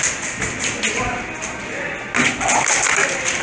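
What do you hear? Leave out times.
A scattering of sharp clicks and knocks against a plywood-walled indoor course.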